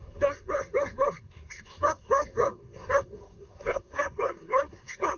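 Dog barking, short sharp barks in quick runs of three or four, about fifteen in all.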